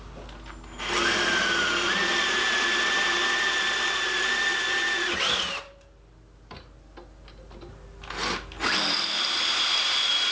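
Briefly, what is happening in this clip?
Cordless drill boring into steel flat bar clamped in a vise.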